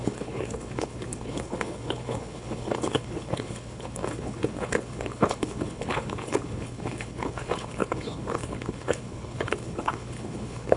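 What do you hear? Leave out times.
Close-miked chewing and biting of a soft dorayaki: a string of small mouth clicks throughout, with a few louder bites.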